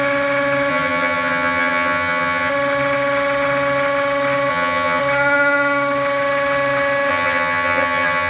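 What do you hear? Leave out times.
CNC milling machine spindle running with an end mill cutting an aluminium plate: a steady whine over cutting noise.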